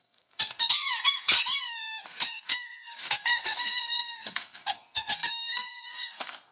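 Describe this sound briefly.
A dog's rubber squeaky toy squeaking over and over as the dog chomps on it: quick runs of short squeaks.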